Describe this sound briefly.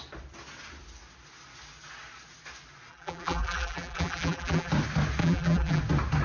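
Concrete patch mix being stirred in a plastic bucket.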